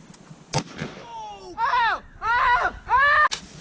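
A single .30-06 rifle shot, a sharp crack just under a second in, followed by about two seconds of excited whooping voices in four rising-and-falling calls, and two sharp clacks near the end.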